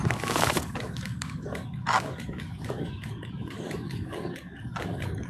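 Wind buffeting a phone microphone, a steady low rumble with louder gusts about half a second in and again near halfway. Scattered knocks and rattles run through it as a manual wheelchair rolls over asphalt.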